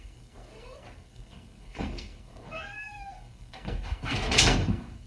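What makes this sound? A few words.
cat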